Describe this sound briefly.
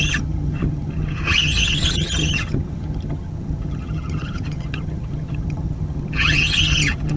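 Fishing reel whirring in two short spells while a hooked sheepshead is fought from a kayak.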